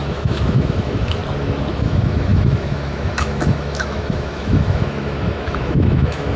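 Close-miked eating sounds: chewing and wet mouth clicks, with a few sharp clicks of a wooden spoon against a plate. The chewing grows louder near the end.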